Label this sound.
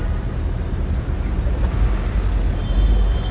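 car horn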